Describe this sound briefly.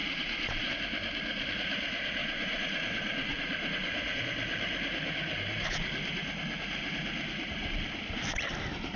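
Underwater sound through a camera housing on a fluke rig dragged along the bottom: a steady watery hiss with a boat motor's drone that slowly wavers in pitch. A few sharp knocks break through.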